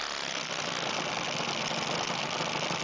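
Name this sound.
scooter engine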